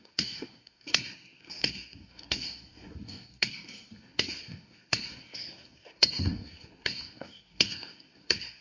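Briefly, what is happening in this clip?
A steel pry bar striking and chiselling at a boulder.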